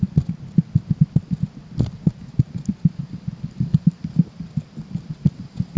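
Muffled, irregular thumps of footsteps and body knocks, about three to five a second, as the wearer clambers over boulders. They are picked up through a body-worn GoPro in its waterproof diving housing.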